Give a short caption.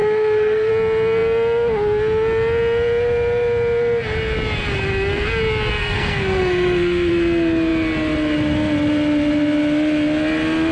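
Racing 600 superbike engine heard from onboard, running hard at high revs.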